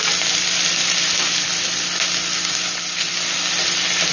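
Diced onion sizzling in avocado oil in a stainless steel pan, stirred with a wooden spoon that scrapes and clicks against the pan now and then, over a steady low hum.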